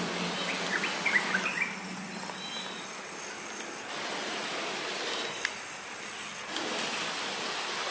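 Steady high-pitched insect drone in a coconut plantation, with a few faint short chirps about one and a half seconds in.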